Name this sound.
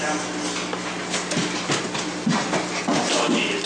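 spoon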